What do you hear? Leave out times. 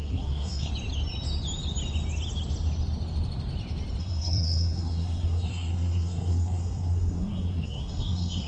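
Outdoor ambience: small birds chirping and trilling in short phrases throughout, over a steady low rumble.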